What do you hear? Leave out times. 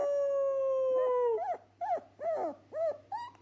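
A person howls one long note that sinks slightly.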